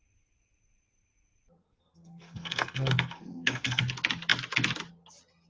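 Typing on a computer keyboard: a quick run of keystrokes starting about two seconds in, with a brief pause in the middle. Before it, a faint steady high-pitched tone.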